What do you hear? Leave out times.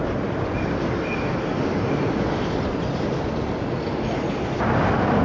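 Steady roar of passing road traffic and outdoor wind, with no clear tones or beat.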